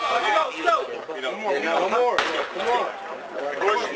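Voices talking indistinctly in the background, with one sharp knock about two and a half seconds in.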